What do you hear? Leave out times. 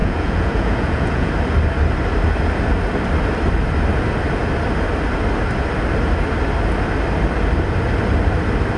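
Freight train of covered hopper cars rolling past, a steady low rumble of steel wheels on rail with a few faint clicks, heard from inside a car.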